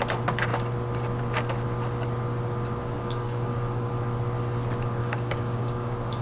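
A few light clicks and taps of small metal parts and a hand tool being handled on a workbench as carburetor check balls are picked out: a quick cluster about half a second to half a second in, then a handful of faint scattered ticks. A steady low hum runs underneath.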